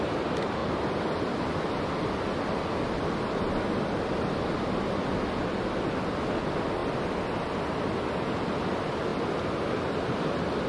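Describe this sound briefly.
Fast river current rushing over a rocky riffle: a steady, even rush of white water.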